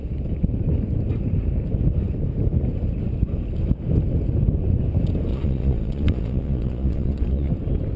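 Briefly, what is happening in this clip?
Wind rushing over a helmet-mounted GoPro camera as a mountain bike rides fast down a dirt forest trail, with the rumble of tyres and bike over the ground.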